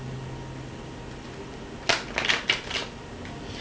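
Tarot cards being handled: a few quick rustles and taps about two to three seconds in, over a faint low hum.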